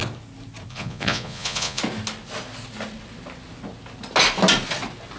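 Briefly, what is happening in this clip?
Irregular wooden knocks and clatter from work at an upright tapestry loom: a few louder knocks spread through, with many small clicks between, over a steady low hum.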